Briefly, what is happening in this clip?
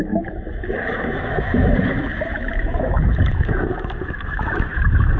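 Water sloshing and gurgling against an underwater camera in shallow surf, heard from below the surface as an uneven, muffled rumble of moving water.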